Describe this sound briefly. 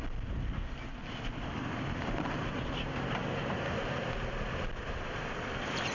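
Off-road 4x4 crawling slowly over a rutted trail, its engine running at low revs, with occasional knocks and scrapes from the vehicle working over the ruts.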